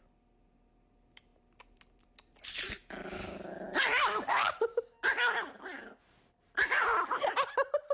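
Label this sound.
dog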